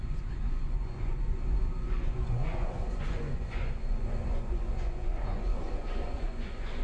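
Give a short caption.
Gondola lift station machinery running: a loud, steady low rumble with scattered knocks and clanks as the cabin is carried through the station.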